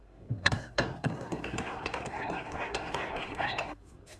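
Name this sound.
spoon stirring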